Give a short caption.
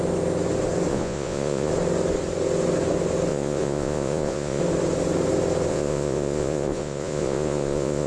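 A ski boat's inboard engine running steadily at towing speed, with the rush of water from the wake behind it.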